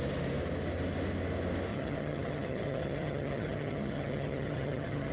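Steady low rumble and rush of fast, turbulent river water pouring below a dam, unchanging throughout.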